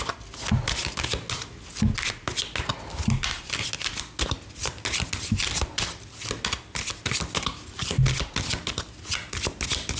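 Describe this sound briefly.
Tarot deck being shuffled by hand: a dense, irregular run of quick papery flicks and snaps, broken by a few low thuds.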